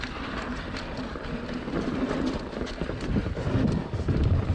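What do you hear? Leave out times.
Mountain bike rolling fast down a dirt trail: tyres running over packed dirt and gravel.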